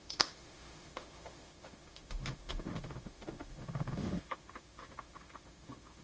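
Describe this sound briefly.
Hand-tool work on a car's steering wheel.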